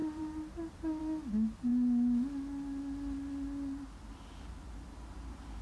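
A young woman humming a short tune with her mouth closed: a few short notes, a dip in pitch, then one long held note that stops about three and a half seconds in.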